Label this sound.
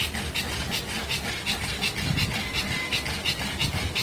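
dog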